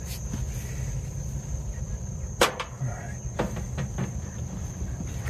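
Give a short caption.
Insects chirring in one steady high note throughout, over a low rumble, with scattered clicks and small knocks of hands working the brass flare nut and a deburring tool on the copper line set.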